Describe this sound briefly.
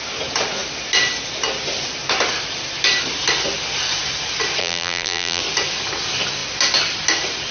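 Ice apple pieces frying in a stainless steel pan with a steady low sizzle, while a steel spoon stirs and scrapes them, clicking against the pan.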